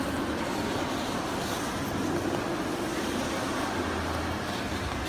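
Steady background noise of a busy indoor ice rink: skates running on the ice under a general hall din.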